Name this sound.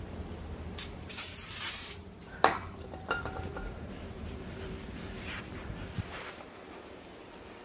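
aerosol spray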